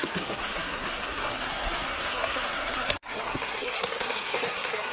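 Stream water flowing steadily through and around a metal sluice box set in the current, washing over its rubber riffle mat. The sound cuts out for an instant about three seconds in.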